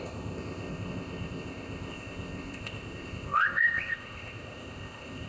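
A cockatiel gives one short, loud whistle about three and a half seconds in: a quick rising note followed by a brief second note, over a low steady hum.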